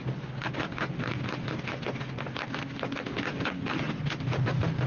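Plastic bubble-wrap packaging being pulled and crumpled by hands, giving a run of irregular sharp crackles, several a second.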